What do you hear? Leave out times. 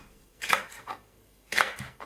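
Kitchen knife slicing a celery stalk on a wooden cutting board.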